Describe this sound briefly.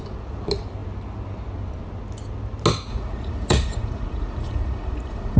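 Metal spoon and fork clinking against a plate as noodles are scooped up: four separate sharp clinks.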